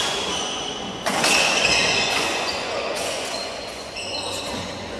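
Badminton play on a wooden hall floor: two sharp racket hits on a shuttlecock about a second and a half apart, echoing in the large hall, with high squeaks of shoes on the court.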